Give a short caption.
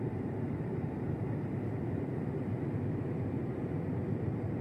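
Steady roar of engines and airflow inside a jet airliner's passenger cabin in flight at altitude, with a faint constant tone running above the rumble.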